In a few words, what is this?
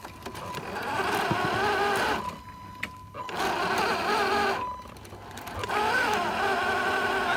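RC truck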